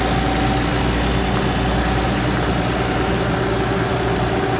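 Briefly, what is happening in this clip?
Nissan Civilian bus's TD42 straight-six diesel idling steadily.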